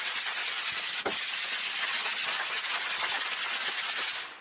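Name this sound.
sanding block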